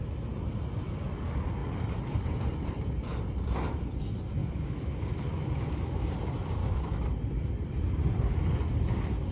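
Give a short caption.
Tasrail freight train's container wagons rolling past: a steady low rumble of wheels on rail.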